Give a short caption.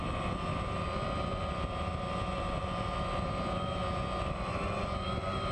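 DJI Phantom quadcopter's motors and propellers whining steadily, heard close up from a camera on board; the pitch wavers slightly as the drone manoeuvres.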